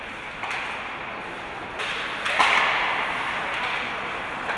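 Ice hockey play on the rink: skate and stick noise with a few sharp knocks, getting louder about halfway through.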